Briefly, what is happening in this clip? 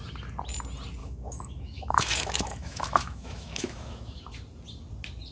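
Alaskan husky mouthing and chewing a ball.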